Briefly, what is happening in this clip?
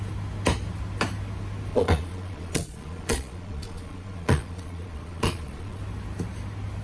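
Cleaver chopping on a chopping block.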